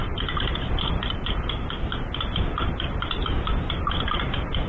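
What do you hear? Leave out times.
Metal spoon beating raw eggs in a glass bowl.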